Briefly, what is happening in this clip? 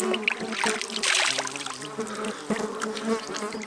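A flying insect buzzing close by.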